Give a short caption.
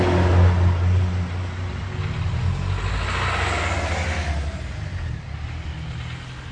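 Motor vehicles passing on the road.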